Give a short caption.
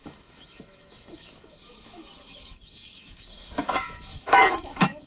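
Metal utensils and cookware clinking and knocking while cooking.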